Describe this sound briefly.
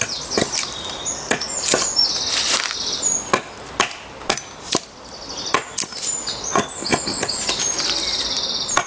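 Small axe chopping into a wooden pole to cut a notch.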